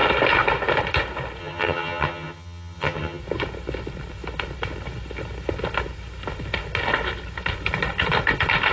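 Hoofbeats of a group of horses riding off at speed, an irregular clatter of many hooves on the ground that grows denser and louder near the end.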